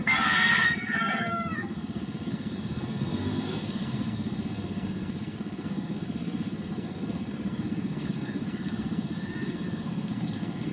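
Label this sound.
rooster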